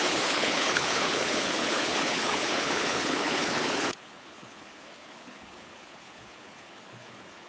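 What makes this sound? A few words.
noise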